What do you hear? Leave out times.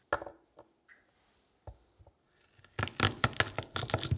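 Ingredients being added by hand into a glass blender jar of oil.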